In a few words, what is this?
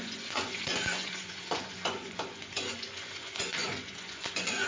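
frying onions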